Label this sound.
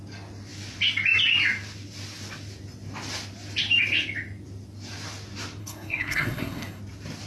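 bulbul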